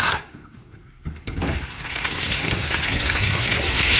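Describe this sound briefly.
A few faint knocks and clicks.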